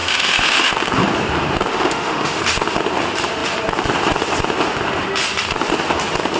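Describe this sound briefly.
Multi-shot firework cakes firing continuously, one shot after another, with aerial bursts making a dense run of pops and crackles.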